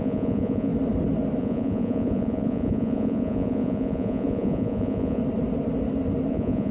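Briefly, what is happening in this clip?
Tokyo Metro 17000 series subway train running at speed through a tunnel, heard from inside the car.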